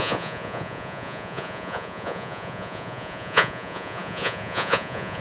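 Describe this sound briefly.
Hands handling a plastic shipping-document pouch on a cardboard box: scattered light taps, clicks and crinkles.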